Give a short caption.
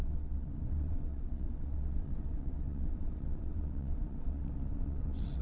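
In-cabin road and engine noise of a 2010 Chevrolet Captiva's 2.0 VCDi four-cylinder turbodiesel under way, a steady low rumble of engine and tyres.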